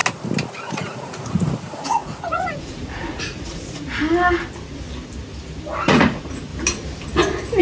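Eating at a table: metal spoons and forks clicking and scraping on plates and glasses, with the loudest a sharp knock about five and a half seconds in. A short high-pitched call is heard midway and another near the end.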